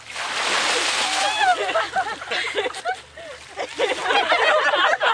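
A tub of ice water is dumped over two people: a loud splash and rush of water lasting about a second, then excited yelps and voices from the soaked pair and those around them.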